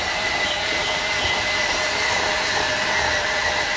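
Battery-powered EZTec toy train's electric motor and gears whirring as it runs around its plastic track, a steady high whine with no whistle or chuffing effects.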